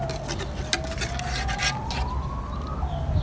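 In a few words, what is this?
siren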